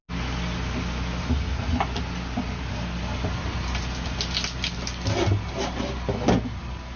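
Pry bar levering a glued-down plywood lid off a fiberglass water tank: scattered scrapes and several sharp knocks, the loudest a little after halfway, over a steady low mechanical hum.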